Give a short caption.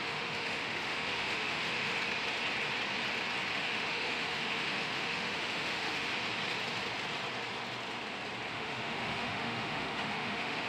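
HO scale Athearn Blue Box GP40 model locomotive and its freight cars running on the track.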